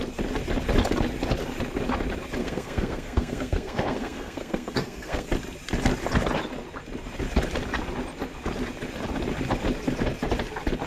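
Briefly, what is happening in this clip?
Mountain bike descending a rocky technical downhill trail: tyres crunching and bumping over rock, with a constant irregular clatter and rattle of the bike over the rough ground.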